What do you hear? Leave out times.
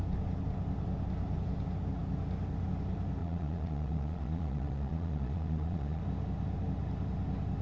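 Hino LKG-KV234N3 city bus's diesel engine idling steadily, heard from inside the bus, with a low, even rumble and no revving.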